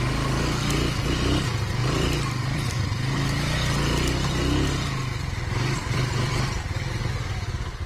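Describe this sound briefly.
Dirt bike engine running at low trail speed, heard from on the bike, its note rising and falling irregularly as the throttle is worked.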